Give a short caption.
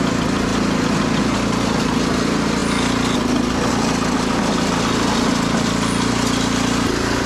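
Sears Suburban SS12 garden tractor engine running steadily at an even speed.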